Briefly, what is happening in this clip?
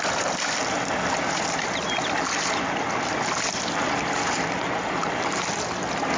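Paddle strokes of a flatwater sprint kayak splashing into calm lake water over a steady wash of water and wind.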